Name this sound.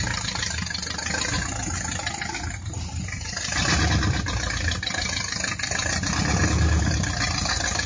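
car engine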